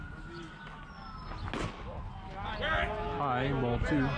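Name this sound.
baseball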